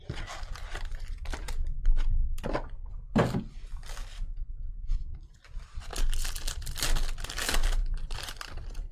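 Shiny plastic trading-card pack wrappers crinkling as the packs are handled, and a pack being torn open, with a dense burst of tearing and crinkling about six to seven seconds in. A thump about three seconds in.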